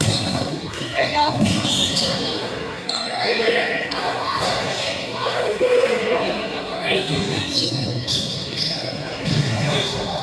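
A basketball bouncing now and then on a hardwood gym floor, each bounce echoing in the large gymnasium, among spectators' voices.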